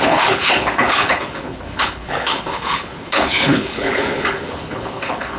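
Plastic beak (high-level front mudguard) of a Triumph Tiger 800 being pushed and clipped onto its mounts: a series of short plastic clicks and knocks, the sharpest a little past halfway.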